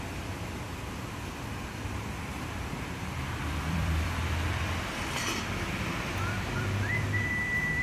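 Steady rumble of vehicle and traffic noise, with a single knock about five and a half seconds in and a whistle-like tone that steps up in pitch and then holds near the end.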